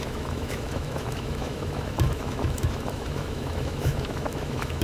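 Broth in a hot pot simmering with a steady bubbling, with a few light clicks of chopsticks.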